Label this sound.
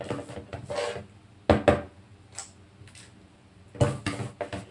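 scoop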